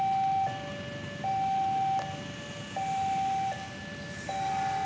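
Railway level-crossing alarm sounding a steady two-tone high-low chime, each tone held about three-quarters of a second, over the low rumble of an approaching diesel locomotive.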